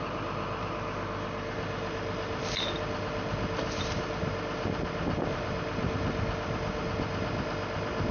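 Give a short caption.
Excavator engine running steadily, heard through a camera mounted on the boom.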